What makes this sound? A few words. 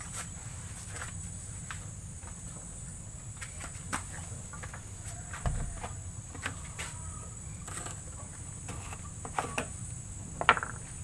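pouring liquid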